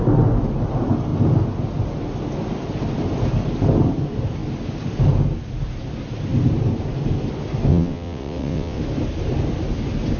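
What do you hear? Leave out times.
Steady rain falling.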